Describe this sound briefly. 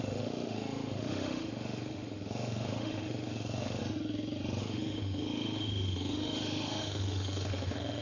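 Small motorcycle engine running hard as the bike labours through deep mud, its pitch wavering a little.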